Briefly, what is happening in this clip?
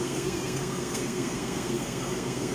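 Steady low mechanical hum of room background noise, even throughout, with no speech.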